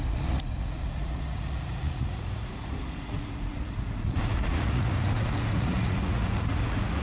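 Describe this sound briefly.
Diesel engine of an SA134 diesel multiple unit running with a steady low drone as the railcar pulls away from the platform.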